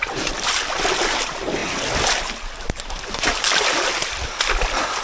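Water splashing and sloshing with scraping and rustling as a person crawls on hands and knees through a shallow creek under a fallen log, with one sharp knock about two and a half seconds in.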